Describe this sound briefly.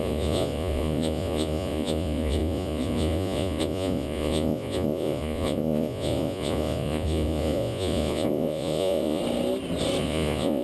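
Toyota FJ40 off-road racer's engine heard from inside the open cab, revving up and down repeatedly as the truck drives over a muddy dirt course, with scattered knocks from the chassis.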